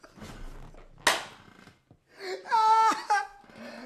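One sharp, loud slap a little over a second in, among breathy rustling, followed around three seconds in by a short high-pitched vocal outburst, like a laughing shriek.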